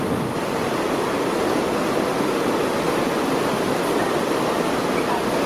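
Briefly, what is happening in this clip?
Steady rushing noise of sea water and wind passing a moving cruise ship: an even hiss with no change and no distinct events.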